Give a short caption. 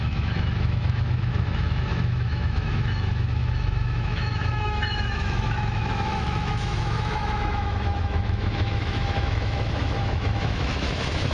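Canadian Pacific freight train led by two diesel locomotives approaching and passing, with the horn sounding as it nears.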